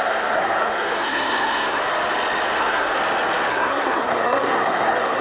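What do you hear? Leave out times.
Caterpillar D8T bulldozer's C15 ACERT diesel running steadily under load as the dozer pushes dirt, with the clatter of its tracks.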